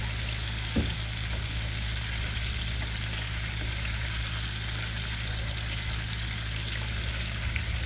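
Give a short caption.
Peeled hard-boiled eggs frying in hot oil in a pan.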